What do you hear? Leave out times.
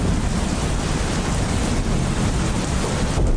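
Heavy rain pouring steadily in a thunderstorm, with a deep rumble of thunder underneath.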